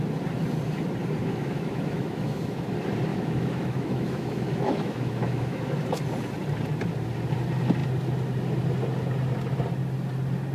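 A car driving through a flooded street, heard from inside the cabin: a steady low engine hum with the rush and splash of floodwater against the car, and a few sharp ticks in the middle. It cuts off suddenly near the end.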